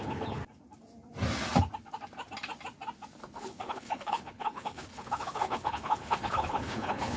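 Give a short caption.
A flock of silkie chickens clucking and chirping continuously.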